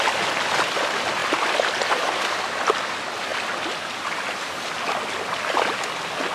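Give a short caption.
Storm floodwater rushing across a flooded parking lot.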